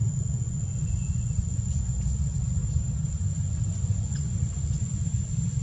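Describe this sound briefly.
Steady high-pitched insect drone, one unbroken tone, over a low steady rumble, with a few faint clicks.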